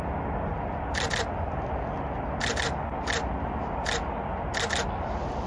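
Canon EOS 6D Mark II DSLR shutter firing five times, in short sharp clicks at uneven intervals, over a steady low rumble of distant traffic.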